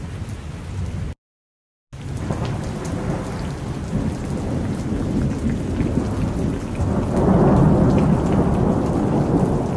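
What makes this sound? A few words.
thunderstorm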